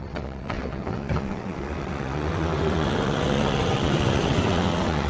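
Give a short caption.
Mack LR garbage truck with a Curotto Can arm running as it empties a wheeled cart, with a run of sharp bangs and knocks from the arm and the cart.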